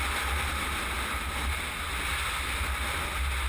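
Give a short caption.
Wind rushing over a helmet-mounted camera's microphone during a fast downhill run, a steady rumbling buffet with a rushing hiss of road noise over it and small gusty swells.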